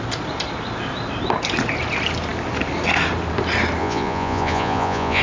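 Water sloshing and splashing in a plastic kiddie pool as a Dogue de Bordeaux puppy wades and mouths a toy, with a sharp knock about one and a half seconds in.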